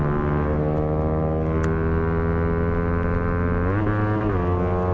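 Motorcycle engine droning steadily at high highway speed, heard from on board the bike, its pitch sagging slowly. About four seconds in, the pitch briefly rises and falls back before settling.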